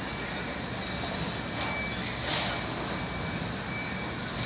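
Steady city traffic noise, with a faint high steady tone that comes and goes.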